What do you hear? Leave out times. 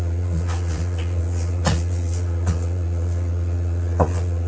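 A steady low hum runs throughout, under light knocks and taps from a brush working resin and glass cloth in a cramped fibreglass hull compartment.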